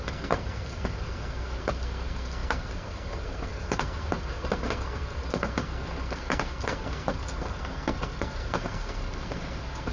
old blue plastick roof, Partizanska cesta, Maribor - rain
after heavy grey clouds were hanging above the city from morning onwards, evening brought rain